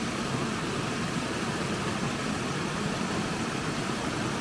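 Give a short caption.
Muddy storm runoff pouring down a short step in a swale spillway, a steady rush of water. It is a heavy flow after the first rains following a dry summer, more water than the swale was built to carry.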